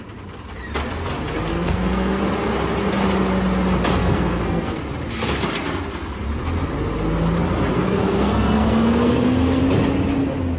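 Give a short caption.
CNG Autocar ACX side-loader garbage truck with an Amrep automated arm: the engine revs up and down several times as the hydraulic arm lifts and dumps a cart.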